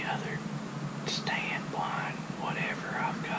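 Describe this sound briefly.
A man whispering in short breathy phrases, over a steady low hum.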